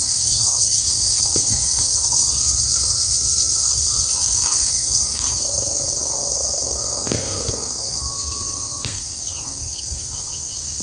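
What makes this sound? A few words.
crickets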